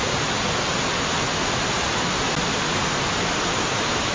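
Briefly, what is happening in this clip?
Mountain stream rushing over mossy boulders in small cascades, a steady rush of water.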